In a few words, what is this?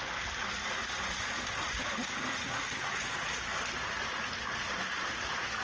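water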